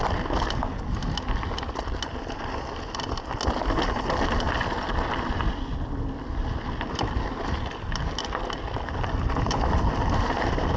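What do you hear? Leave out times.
Mountain bike riding down a dry dirt singletrack: steady tyre noise on the dirt with frequent rattles and clicks from the bike.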